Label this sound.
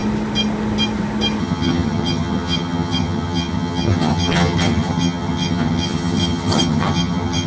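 patient monitor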